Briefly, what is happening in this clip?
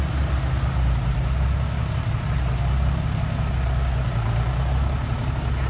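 Heavy diesel engines running steadily as a Komatsu PC130 excavator and a six-wheel dump truck work side by side.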